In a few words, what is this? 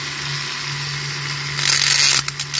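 rotary tool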